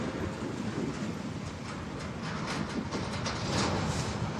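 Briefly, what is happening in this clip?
Heavy diesel fire engine driving past and pulling away, engine running steadily.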